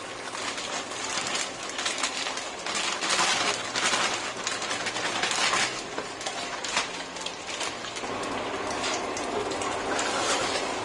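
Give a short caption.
A bag of frozen spinach rustles and crackles as it is torn open and emptied, and the frozen blocks drop into a steel pot.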